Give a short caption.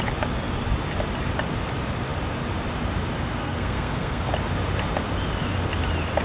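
Steady low outdoor background noise.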